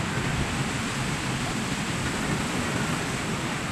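Steady noise of ocean surf breaking on the beach, mixed with wind.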